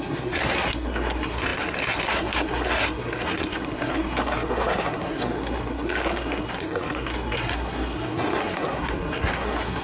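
Cardboard packing rustling, crinkling and scraping in irregular handling noises as pieces are pulled out of a wooden shipping crate.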